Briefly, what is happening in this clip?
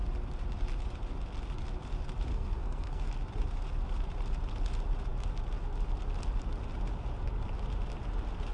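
Steady road noise heard inside a 2010 Toyota Camry V6 at highway speed on wet pavement: a low rumble and tyre hiss, with rain spattering on the windshield.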